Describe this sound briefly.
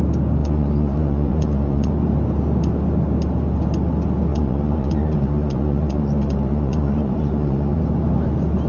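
Steady cabin noise inside a Boeing 737 airliner in descent.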